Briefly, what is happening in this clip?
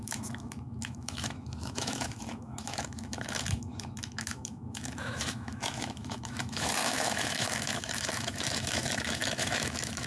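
Plastic candy-packet wrappers crinkling and tearing as small snack packets are handled and ripped open, in an irregular run of crackles.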